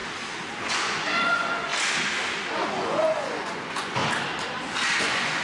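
Ice hockey play: sharp knocks and several thumps of sticks and puck on the ice and boards, mixed with short shouts from players and onlookers.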